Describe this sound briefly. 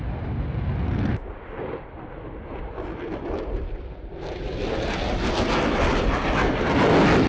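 Single-engine F-16 fighter jet flying past.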